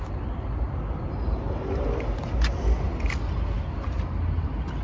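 Low, steady outdoor rumble of street traffic, with a few faint clicks.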